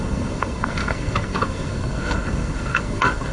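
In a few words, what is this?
plastic parts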